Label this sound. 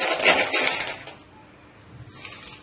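salt pouring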